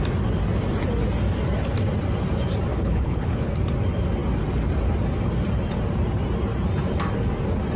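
Metal underarm crutches' tips tapping on brick paving, heard as faint, irregular clicks about once a second. Underneath is a steady low rumble of outdoor background noise and a constant high whine.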